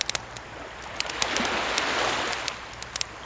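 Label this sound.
waves and campfire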